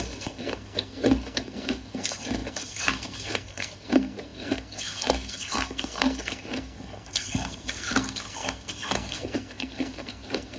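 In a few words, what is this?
ice chewing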